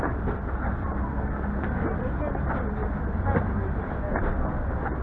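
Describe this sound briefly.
Indistinct voices of passers-by over a steady low rumble of street noise.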